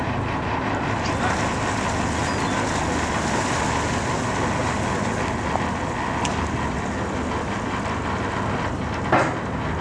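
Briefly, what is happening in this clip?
Small fishing trawler's diesel engine running steadily at low revs, a constant mechanical drone.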